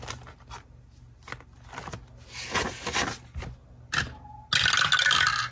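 Paper dollar bills rustling and being handled, with light clicks, then near the end a 12-sided die clattering down through a dice tower for about a second.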